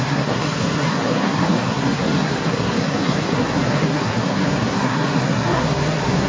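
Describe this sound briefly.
Heavy surf breaking around rocks, a steady wash of noise with no single big crash standing out.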